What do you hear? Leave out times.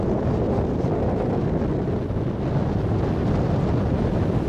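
Strong wind blowing across the microphone: a steady, loud, rumbling noise that stays heaviest in the low end, with no breaks.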